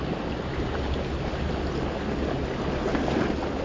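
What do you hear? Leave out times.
Wind buffeting the microphone over the steady wash of the sea against a rocky shore.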